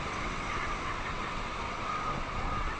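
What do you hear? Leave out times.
Whitewater rapids rushing and splashing around an inflatable raft, a steady roar of water.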